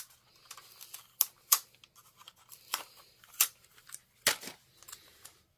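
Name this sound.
crafting handling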